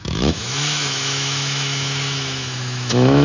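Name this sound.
fire pump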